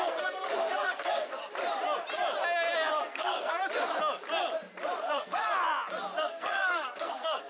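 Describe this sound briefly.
A crowd of mikoshi bearers chanting in unison.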